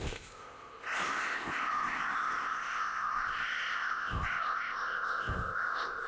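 A flock of crows cawing, many calls overlapping, breaking in suddenly a second or so in after a couple of low thumps. Two deep thuds sound under the cawing partway through.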